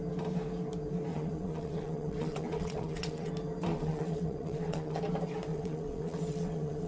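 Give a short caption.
Silicone spatula stirring and scraping a thick tomato-and-masala paste around a nonstick pan, with soft scattered clicks and squelches, over a steady hum from the induction cooktop.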